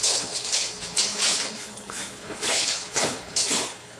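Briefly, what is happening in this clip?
Kitten hissing from inside a pet carrier at a boxer dog.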